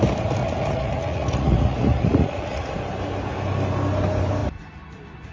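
Riding lawn tractor's small engine running steadily, with a few knocks about two seconds in. It cuts off suddenly near the end, leaving a quiet outdoor background.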